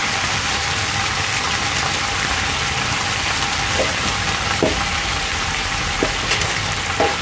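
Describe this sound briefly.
Pechay (bok choy) sizzling in oil as it is stir-fried in a nonstick wok, a steady frying hiss.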